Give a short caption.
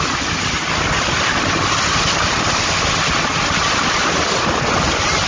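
A motorboat under way: steady wind noise on the microphone over water rushing past the hull and the engine running.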